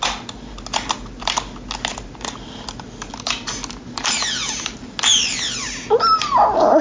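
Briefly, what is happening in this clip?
Small plastic buttons clicked over and over at an uneven pace by a toddler's fingers.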